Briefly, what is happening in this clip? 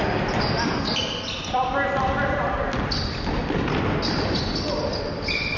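Basketball game sounds in a gymnasium: a basketball bouncing on the hardwood floor amid players' shouts and calls, echoing in the large hall.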